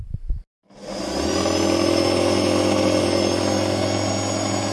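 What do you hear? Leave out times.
Singer 416 electric sewing machine running at speed, its motor and needle mechanism whirring steadily.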